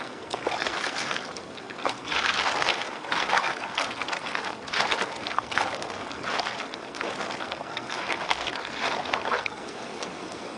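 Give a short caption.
Shallow rocky stream running steadily.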